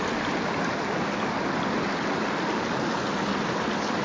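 A river running: a steady, unbroken rush of water where the current tumbles over the lip of a pool.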